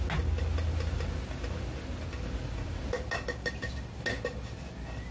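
A few light clicks of kitchen utensils against a cooking pan, one near the start and several more a little past the middle, over a low steady hum.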